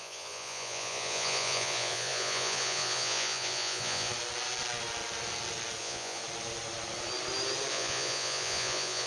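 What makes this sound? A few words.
drone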